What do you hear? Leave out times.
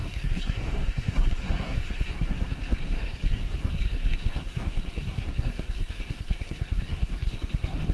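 Walking footsteps on a muddy woodland path, heard as a steady run of dull thuds with jostling from a body-worn camera.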